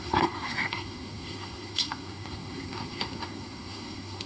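A few small, sharp plastic clicks and taps as a tiny PVC figure and its plastic stand are handled and fitted together, the sharpest about two seconds in, with a brief rustle of plastic wrapping near the start.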